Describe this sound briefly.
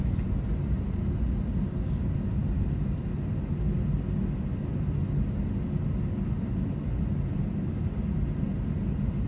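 Airbus A320 jet engines running at taxi power, heard inside the cabin as a steady low rumble with a faint steady hum, as the airliner taxis onto the runway.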